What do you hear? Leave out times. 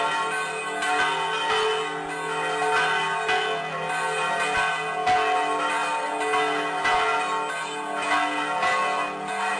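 Church tower bells ringing a continuous peal, strike after strike, their ringing tones overlapping without a pause.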